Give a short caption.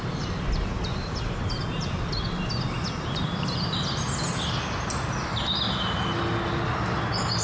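Small birds chirping and calling over a low steady outdoor rumble.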